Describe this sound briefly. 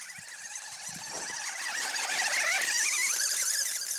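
Vintage Tamiya Grasshopper RC buggy's stock brushed electric motor whining at a high pitch, swelling loud and fading again several times as the car speeds toward and away.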